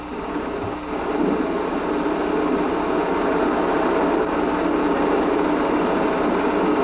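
A steady low mechanical hum with faint steady tones and no speech.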